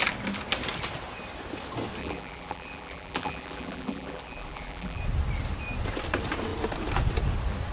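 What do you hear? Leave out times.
Elephant bulls feeding on a pushed-down black thorn tree.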